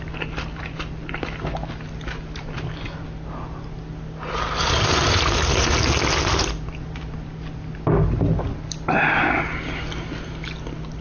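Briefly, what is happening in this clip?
Close-miked eating of cold bean-soup noodles (kongguksu).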